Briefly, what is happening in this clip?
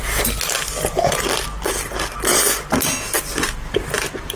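Close-up crunching and cracking of a frozen candied sugar shell on cherry tomatoes as it is bitten and chewed: many sharp, irregular glassy cracks.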